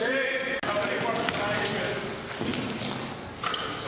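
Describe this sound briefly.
Live basketball game sound in a gym: a basketball bouncing on the hardwood court, with players' indistinct voices calling out and echoing in the hall.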